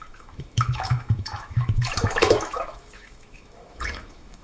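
Liquid caustic soda poured from a plastic bottle into a plastic tub of water, splashing and gurgling for about two seconds, then stopping; a short knock near the end.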